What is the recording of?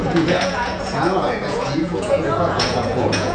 Soundscapes > Urban
Early Morning in a Milan Café